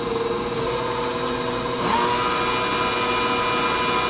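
KitchenAid Professional 600 stand mixer running with no attachment, its motor and freshly repaired gear drive making a steady whine that steps up to a higher speed and gets louder about two seconds in.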